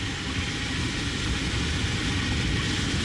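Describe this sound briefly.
Cabin noise of a tuned Ford Explorer Sport with its twin-turbo EcoBoost V6 making a quarter-mile drag run.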